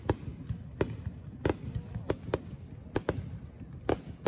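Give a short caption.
Fireworks display.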